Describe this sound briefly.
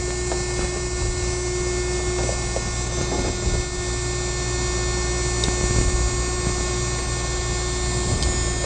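Steady electrical hum, with a few faint clicks and taps of a hex driver working on the RC motorcycle's metal steering linkage.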